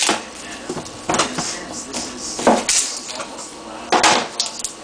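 Chef's knife slicing through a cucumber and knocking down onto a plastic cutting board, several irregular chops a second or more apart, the loudest about four seconds in.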